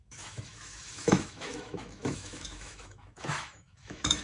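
A plastic tub being handled and set down on a workshop floor: a few sharp knocks and clatters, the loudest about a second in.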